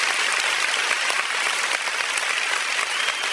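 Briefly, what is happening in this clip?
Audience applauding, a dense steady clapping that starts just after a high pitched tone cuts off.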